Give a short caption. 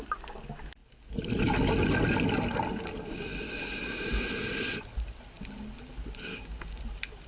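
A scuba diver breathing through a regulator underwater.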